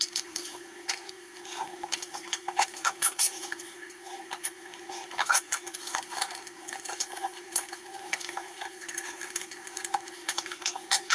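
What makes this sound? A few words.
domino joiner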